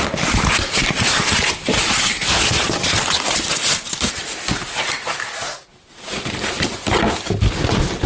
Unpack the gift box
karton, box, packet, geschenk, wrap, cardboard, gift, pappe, rustle, wrapping-paper, carton, case, papier, open, paper, unpack